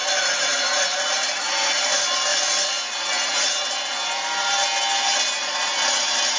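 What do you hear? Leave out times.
Miter saw with its universal motor run on DC through a speed controller, its blade cutting through steel.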